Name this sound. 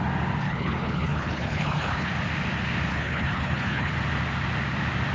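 diesel locomotive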